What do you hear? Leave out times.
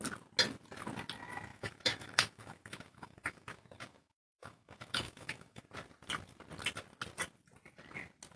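Two people eating rice and chicken curry by hand off steel plates: faint chewing and mouth sounds with many scattered small clicks and smacks, close to the microphone.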